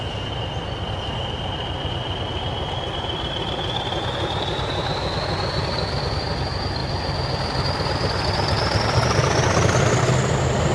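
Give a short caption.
English Electric Class 40 diesel locomotive working a train under power.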